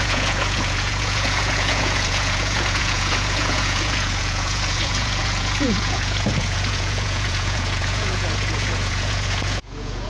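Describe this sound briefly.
Water jetting from a pipe and splashing into a fish pond.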